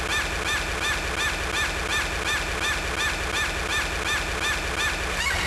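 Gull calling in a rapid, evenly spaced series of short calls, about three a second, with a few louder, longer calls near the end.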